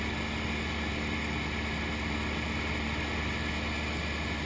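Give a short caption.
Cessna 172's piston engine and propeller running steadily, heard inside the cabin as a constant hum that does not change in pitch.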